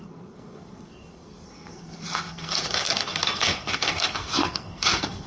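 A small cardboard matchbox being handled over the candle bowl: a quick run of dry rustles, scrapes and clicks, starting about two seconds in and stopping near the end.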